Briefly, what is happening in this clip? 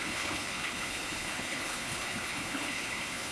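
Diesel-hauled passenger train passing at low speed on a curve: wheels clack over the rail joints under a steady rumble, with a thin high squeal from the wheels.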